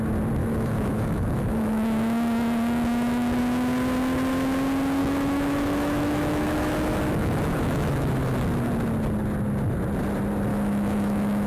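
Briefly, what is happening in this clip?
Nissan Skyline straight-six engine running hard on track, very loud and clipped. Its note climbs slowly under power and drops several times as the car shifts gear or lifts for corners. A constant rushing noise lies over it.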